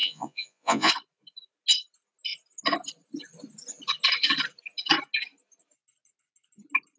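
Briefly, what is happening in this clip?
Electric hand mixer beating egg yolks and sugar, its beaters clicking and rattling against the bowl in irregular short bursts that drop out between them, as heard over a video call.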